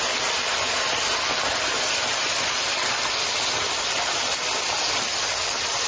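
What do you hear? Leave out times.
Fish frying in a pan of hot oil: a loud, steady sizzle.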